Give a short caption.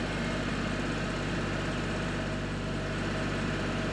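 Kubota L3301 tractor's three-cylinder diesel engine idling steadily.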